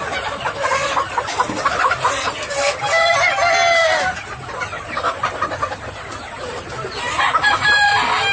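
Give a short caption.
A crowded flock of desi chickens clucking, with roosters crowing several times.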